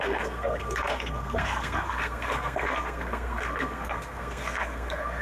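Metal spoon scraping and tapping in a glass baking dish while spreading brown sugar over chopped banana blossom: faint, irregular scrapes and clicks, several a second.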